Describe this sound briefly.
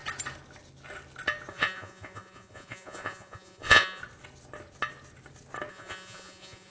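Steel nuts being threaded by hand onto flange bolts, finger tight: scattered small metallic clicks and clinks.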